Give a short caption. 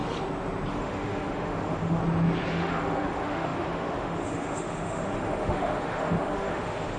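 Outdoor ambience of distant road traffic: a steady hum.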